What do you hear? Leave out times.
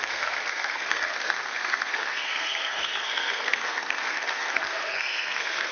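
Crowd applauding, a dense, steady clapping that holds at one level throughout.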